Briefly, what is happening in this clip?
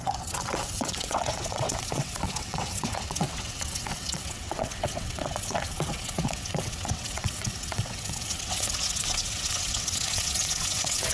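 Chopped onions frying in hot olive oil in a pot.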